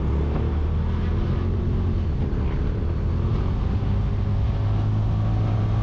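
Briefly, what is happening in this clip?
Side-by-side UTV engine running hard under throttle on sand, heard from inside the cab.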